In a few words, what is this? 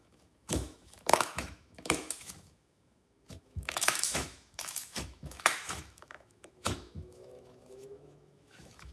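slime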